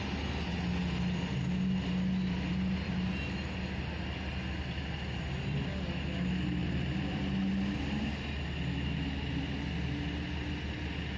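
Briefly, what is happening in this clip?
Engine running steadily: a low rumble with a droning hum that wavers a little in pitch.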